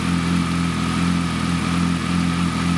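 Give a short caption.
Kawasaki Concours 14's inline-four engine idling steadily just after a cold start. The ECU-driven cold-idle cam on the throttle bodies holds it at a raised fast idle.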